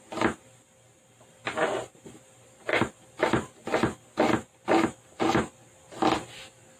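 Kitchen knife slicing red onion on a cutting board: about ten short chopping strokes against the board, roughly two a second, with a brief pause early on.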